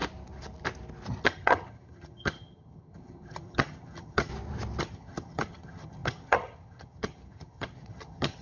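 Tarot deck being shuffled by hand: a run of sharp, irregular card slaps and clicks, about two or three a second.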